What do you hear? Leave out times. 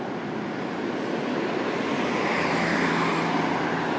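Road traffic: several vehicles pass one after another, each swelling and fading.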